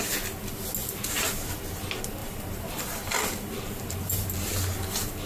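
Fingers gathering chopped onion off a wooden chopping board and dropping it into a bowl of batter: faint scattered taps with a few sharper ticks, the clearest about three seconds in.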